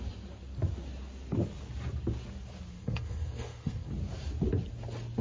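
Footsteps on stone steps and brick floor in a narrow enclosed passage, about one step every three-quarters of a second, over a low steady hum.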